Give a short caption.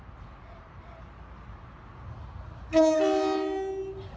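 A string of short two-tone horn blasts from several different British trains, about half a dozen in all, with the rumble of passing trains between them and abrupt cuts from one to the next.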